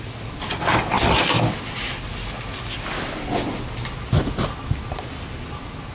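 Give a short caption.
Black plastic toy train track pieces being handled and pulled from a cardboard box.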